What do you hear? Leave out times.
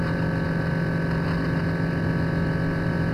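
Steady hum of a small incubator's circulating fan motor, with a few faint high peeps now and then, typical of chicks calling from inside eggs just before they hatch.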